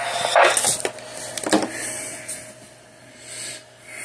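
Handling noise: a rustle about half a second in and a few sharp clicks and knocks over the next second or so, then near quiet with a faint hum.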